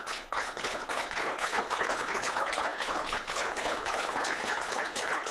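A small audience applauding: many hands clapping together in a steady, dense patter that breaks out at once and keeps going.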